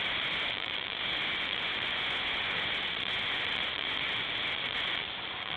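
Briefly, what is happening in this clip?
Yamaha Apex four-stroke snowmobile travelling fast along a snow trail: a loud, steady rush of engine and wind noise, with no clear changes in pitch.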